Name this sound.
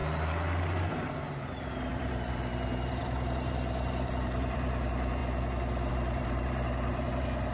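tractor engine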